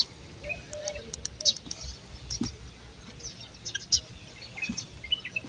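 Birds chirping in the trees: many short, scattered high chirps, with a few falling notes around the fifth second.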